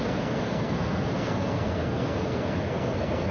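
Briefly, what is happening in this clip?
CSX intermodal freight train's cars rolling past at speed: a steady loud rumble of steel wheels on rail, with brief high-pitched wheel squeals now and then.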